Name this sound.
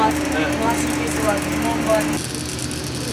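speech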